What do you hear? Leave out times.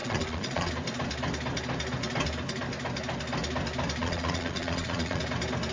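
A fishing boat's engine running steadily at low revs.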